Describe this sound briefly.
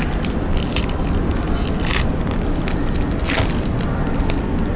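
Foil trading-card pack wrapper crinkling and tearing as it is peeled open by hand: a run of crackles.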